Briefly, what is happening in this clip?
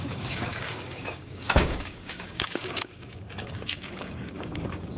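Keys on a swinging lanyard jangling and clinking irregularly while someone walks on concrete.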